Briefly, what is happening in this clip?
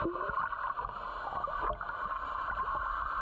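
Muffled underwater sound in a swimming pool, heard through a submerged camera.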